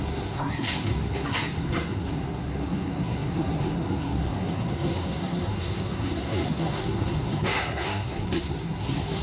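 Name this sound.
wok and ladle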